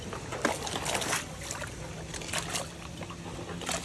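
Hippopotamus eating pumpkin in a pool: several short wet crunches and splashes over a steady wash of moving water.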